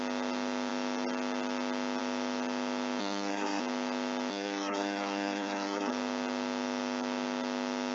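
Steady, buzzy electrical hum with many overtones, unchanging throughout, picked up by the recording setup. A few faint ticks sit beneath it.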